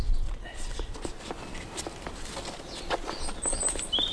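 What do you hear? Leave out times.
Rustling and clicking of a waterproof Ortlieb frame bag's fabric, straps and plastic fasteners being handled and fastened around a bicycle's top tube.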